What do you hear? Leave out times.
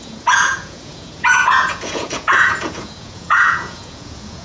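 A dog barking and whining in a film soundtrack heard through a television's speakers.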